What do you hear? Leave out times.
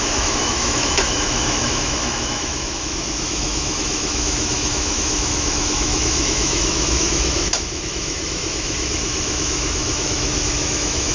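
Steady drone of running HVAC machinery in a mechanical room: fans and motors with a low hum and a faint steady tone.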